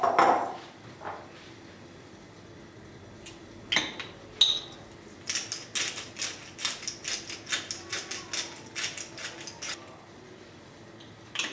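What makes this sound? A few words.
spice grinder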